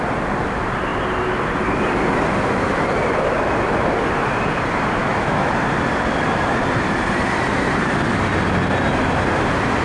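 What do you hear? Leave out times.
Jet engines of a twin-engine airliner running on the runway, heard from a distance as a steady rush over wind rumble.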